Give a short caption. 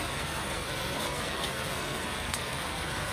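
Heavy rain falling steadily, drumming on corrugated metal roofs.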